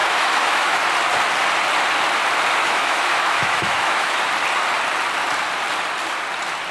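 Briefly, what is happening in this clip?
Audience applauding.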